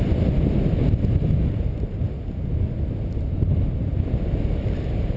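Wind from a paraglider's flight buffeting the camera microphone: a steady low rumble.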